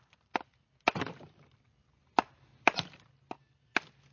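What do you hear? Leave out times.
Hammer chipping old mortar off a reclaimed brick.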